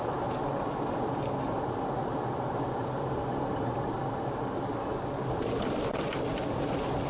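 Steady engine and tyre noise heard from inside a moving car. About five and a half seconds in, an oncoming vehicle passes with a brief rushing swell.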